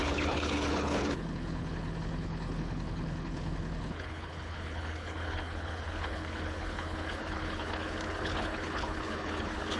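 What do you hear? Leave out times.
Kubota SVL75-2 tracked skid steer's diesel engine running steadily as it pushes snow with a sectional pusher.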